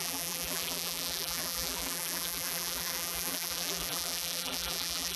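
Sherman Falls, mostly frozen over, with its water still running through and under the ice: a steady rushing hiss with no breaks.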